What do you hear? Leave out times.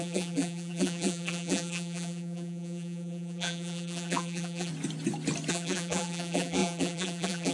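Eggs being beaten in a stainless steel bowl.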